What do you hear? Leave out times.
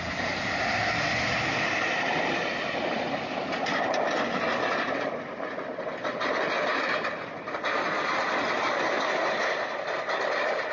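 Ford F-250 pickup towing a loaded flatbed trailer drives past on a gravel road: engine and tyre noise with the trailer rattling.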